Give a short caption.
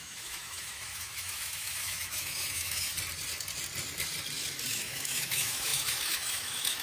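Battery-powered plastic toy trains running on plastic track: a steady small-motor whir with clicking and rattling of the wheels over the track.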